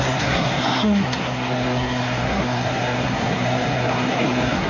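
Farm tractor's diesel engine running steadily under heavy load as it drags a tractor-pulling weight sled slowly along the track.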